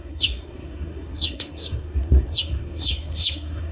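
A hatching chick peeping from inside its pipped eggshell while the shell is picked away by hand: about six short, high peeps, each falling in pitch, with a sharp click of the shell and faint handling knocks between them.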